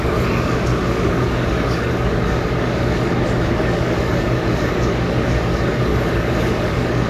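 Steady low hum with a constant hiss: room background noise, with no distinct event standing out.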